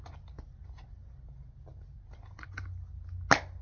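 Plastic DVD case being handled: a scatter of small clicks and taps, then one sharp, louder snap about three and a half seconds in as the case is shut.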